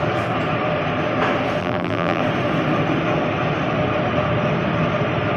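A steady, unchanging machine drone with a constant hum note running under it; a faint click sounds about a second in.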